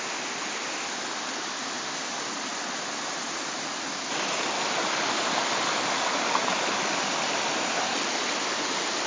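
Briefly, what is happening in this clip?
Water rushing and splashing over rocks in a small waterfall and shallow stream, a steady hiss.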